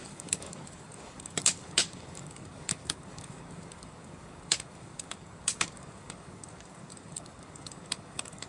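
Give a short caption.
Campfire of thin wooden sticks and slats crackling, with irregular sharp pops and snaps over a faint steady hiss of the flames.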